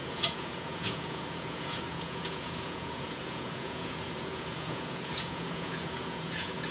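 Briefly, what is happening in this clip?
A metal fork clinking and scraping against a bowl while mixing, in irregular sharp clicks, over a steady low background hum.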